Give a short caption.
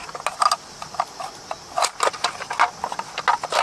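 Plastic toy trucks clacking and knocking against each other and the cardboard box as they are handled and lifted out, in sharp irregular clicks.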